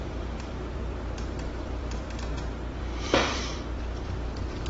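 Computer mouse clicks and keyboard typing: a few scattered clicks, then a quick run of keystrokes in the second half, over a steady low electrical hum. About three seconds in there is one short, louder burst of noise.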